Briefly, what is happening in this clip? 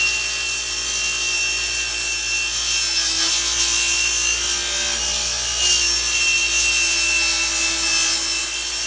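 Radial arm saw ripping a sheet of plywood: the motor's steady whine with the blade's cutting noise.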